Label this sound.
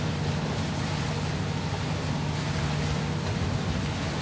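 machinery hum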